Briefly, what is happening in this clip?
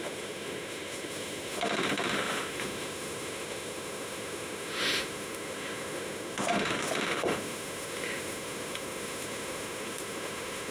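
Diced onion and garlic sizzling in olive oil in a stainless steel pan over medium heat. A slotted spatula scrapes and taps the pan a few times.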